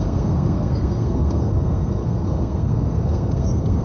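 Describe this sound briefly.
Small birds chirping in scattered bursts of quick high notes over a steady low outdoor background hum.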